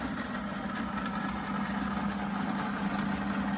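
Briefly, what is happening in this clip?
Braun countertop blender's motor running at speed, blending cucumber, celery, lemon and water into juice.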